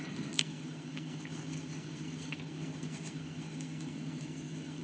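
Hero 616 fountain pen's fine steel nib writing on lined notebook paper: faint, light scratching and small ticks as the strokes of the letters are made. A steady low hum runs beneath.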